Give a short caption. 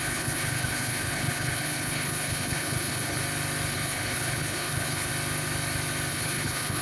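Air compressor motor running with a steady, unbroken drone.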